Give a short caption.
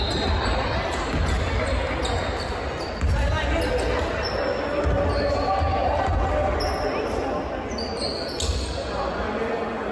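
A basketball bouncing on a gym's hardwood floor during play, repeated thuds, with spectators' voices throughout.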